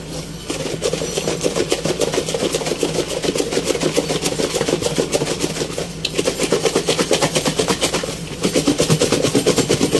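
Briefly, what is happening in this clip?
Covered plastic food tub being shaken hard by hand, with raw chicken skin pieces and dry breading mix thumping and rattling inside in a fast, steady rhythm. There are a few short pauses between bouts.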